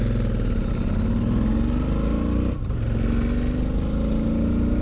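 Royal Enfield Interceptor 650's parallel-twin engine accelerating, heard from the sidecar right beside it. The revs climb, drop briefly at a gear change a little under three seconds in, and climb again.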